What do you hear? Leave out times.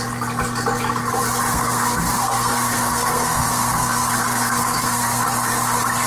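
A steady rushing noise like running water over a low electrical hum.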